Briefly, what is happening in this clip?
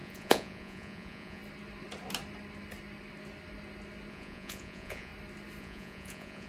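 Room tone: a steady low hum with a few short, faint clicks.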